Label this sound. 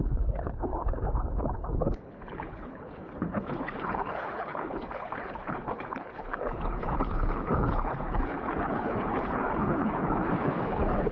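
ocean water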